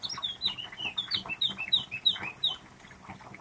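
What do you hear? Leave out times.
Birds calling.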